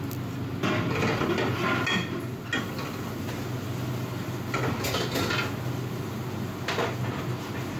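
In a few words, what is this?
kitchenware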